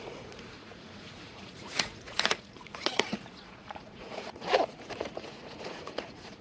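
Fishing gear being handled: a landing net lifted out of the water and put away, with scattered knocks, clicks and rustles. The loudest knock comes about four and a half seconds in.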